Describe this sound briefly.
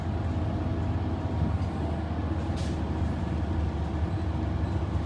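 Cabin sound of a 2023 New Flyer Xcelsior XD40 city bus under way: its Cummins L9 diesel engine drones low and steady, with a few sharp clicks and rattles.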